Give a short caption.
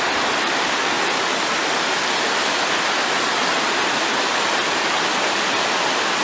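Steady rush of a shallow, stony river running over rapids and riffles.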